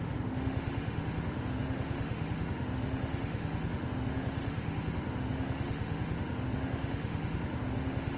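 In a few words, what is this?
engine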